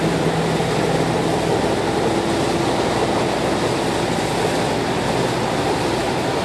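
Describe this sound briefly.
Claas Jaguar 980 self-propelled forage harvester running steadily under load, chopping corn and blowing silage out of its spout into a wagon: a dense, even machine drone with a few held tones.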